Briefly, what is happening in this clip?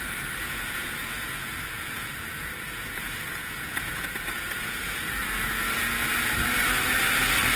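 Ski-Doo 800 snowmobile's two-stroke twin engine running steadily on the trail.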